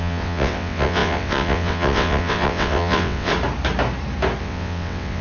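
Freshly anodized aluminum part being swished in a container of baking soda water, giving irregular clicks and taps, several a second, that thin out near the end. The baking soda rinse neutralizes the sulfuric acid left from the anodizing bath.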